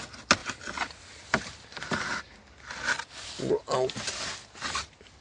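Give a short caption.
Irregular plastic clicks, knocks and scraping from a car's plastic air filter housing being handled and lifted out of its seat in the engine bay.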